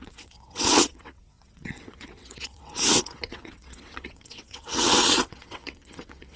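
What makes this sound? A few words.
eating noodles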